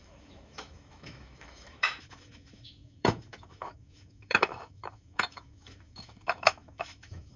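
Kitchenware being handled: a string of separate sharp knocks and clinks of pots and dishes, the loudest about three, four and a half and six and a half seconds in.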